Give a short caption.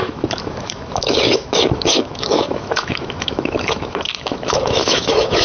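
Close-miked eating: wet chewing, sucking and lip-smacking as braised meat is bitten and pulled apart by hand, with a dense run of sticky clicks.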